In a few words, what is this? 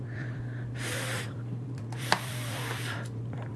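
voice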